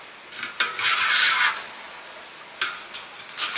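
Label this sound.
adhesive tape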